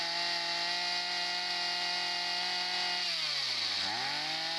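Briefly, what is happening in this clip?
Tanaka 23cc two-stroke brush cutter engine idling.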